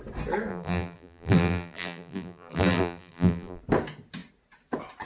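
A series of knocks and clatters from a plastic dog crate as a dog climbs in. Its wire door swings and bangs shut.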